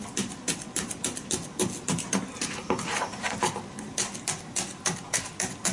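Kitchen knife rapidly chopping garlic on a ceramic plate: a steady run of sharp taps, about three or four a second.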